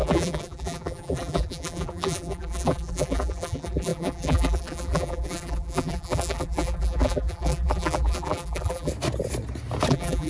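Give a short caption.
Screwdriver turning a screw out of a plastic steering-column shroud.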